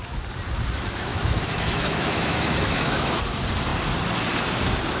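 Cars passing close by one after another on a wet road, their tyres hissing, the hiss swelling about one and a half seconds in as a car nears. A fluttering low rumble of wind on the microphone lies under it.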